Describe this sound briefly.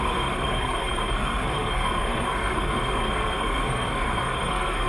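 Steady cockpit noise of a C-5 Galaxy in cruise flight: rushing airflow and jet engine noise with a steady high-pitched whine over it, unchanging throughout.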